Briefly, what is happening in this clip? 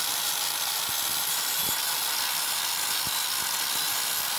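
Angle grinder running steadily with an abrasive disc pressed against a rusty steel motorcycle swing arm, grinding off rust: a continuous, high-pitched grinding hiss with a few faint knocks underneath.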